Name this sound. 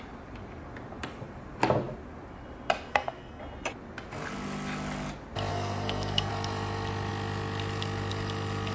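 coffee machine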